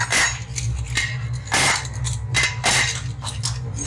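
Metal spoons clinking sharply against ceramic plates and each other as they are laid out, about half a dozen ringing clinks spread unevenly, over a steady low hum.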